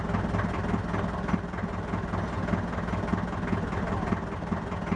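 Motorboat engine idling steadily during mooring.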